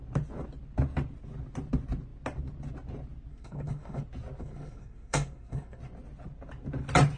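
Scattered clicks and knocks of a picture frame being taken apart on a tabletop: the retaining tabs on the back being bent up and the cardboard backing handled and lifted out. A denser run of louder knocks comes near the end.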